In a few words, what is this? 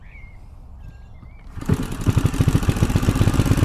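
generator engine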